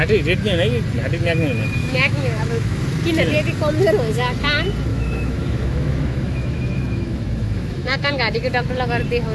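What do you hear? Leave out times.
Steady low rumble of a car on the move.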